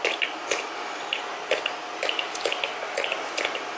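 Pump spray bottle of Lindy's Stamp Gang Sidewalk Chalk spray pressed slowly, so it sputters instead of spraying evenly: a string of quiet, irregular clicks and spits as the liquid splats onto cardstock.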